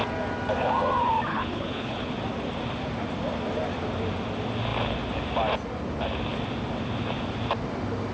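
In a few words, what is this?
traffic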